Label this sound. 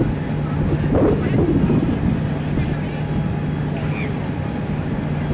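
engine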